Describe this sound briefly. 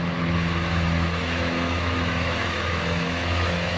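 Farmall H tractor's four-cylinder engine working hard under load as it pulls a weight-transfer sled, a steady heavy engine note that wavers slightly in pitch.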